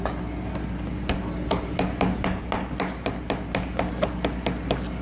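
Fingers working a sticky white slime mixture in a plastic bowl, making quick sharp clicks about three times a second that start about a second in.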